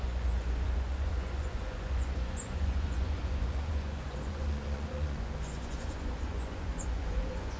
Lithuania, Utena, city hum, birds, water
19 January, 15:20